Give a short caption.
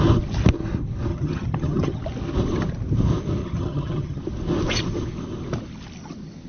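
Wind buffeting the microphone and water against a bass boat's hull, a rumble that comes and goes in gusts. Scattered knocks and clicks come from gear being handled on the deck.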